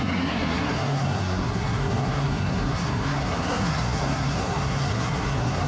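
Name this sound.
reversing alarm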